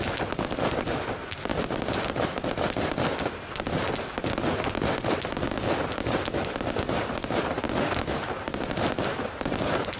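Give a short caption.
Aerial fireworks display.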